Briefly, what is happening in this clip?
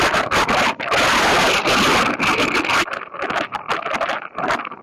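Strong wind rushing over the microphone in irregular gusts that cut in and out.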